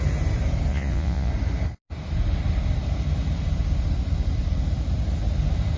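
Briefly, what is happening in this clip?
Vehicle engine running loud and steady, with a dense low rumble.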